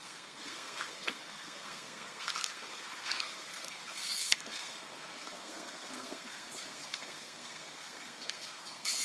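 Macaques in a tree: a few brief, hissy high-pitched sounds, the loudest at the start and near the end, over a steady quiet outdoor background.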